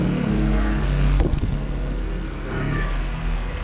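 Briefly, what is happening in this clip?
Beagle puppy playing, giving short soft whines, over a steady low rumble.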